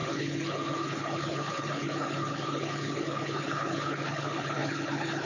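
Aircraft engine noise in flight: a steady low drone with a thin whine held above it.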